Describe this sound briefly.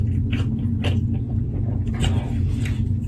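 A person chewing and biting pepperoni pizza, with scattered short, sharp mouth clicks over a steady low hum.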